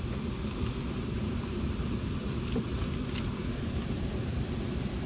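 Steady low rumbling noise, with a few faint clicks about three seconds in.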